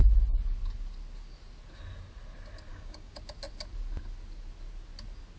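A low thump as the starter motor is handled, then light clicks and taps of hands working at the starter motor and its solenoid wiring, with a quick run of clicks about three seconds in.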